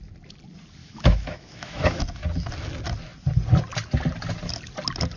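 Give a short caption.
Shallow seawater splashing and sloshing as hand scoop nets are swept and jabbed through it, in irregular bursts.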